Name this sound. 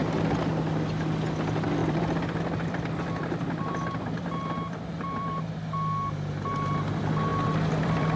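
bulldozer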